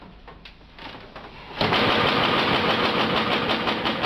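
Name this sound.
toy gun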